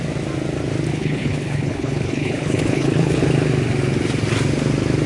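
An engine running steadily at an even, low pitch, getting somewhat louder through the first half, with a couple of faint clicks.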